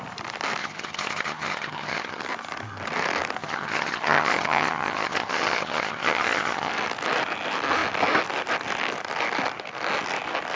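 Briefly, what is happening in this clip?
A herd of weaned Nelore calves moving through a dirt corral: a steady crackling, rustling clatter of many hooves.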